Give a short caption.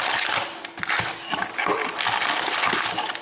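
Plastic wrapping crinkling and cardboard rustling and scraping as a sealed trading-card box is unwrapped and its lid opened, in a run of crackly handling noise with many small clicks, under a faint steady hum.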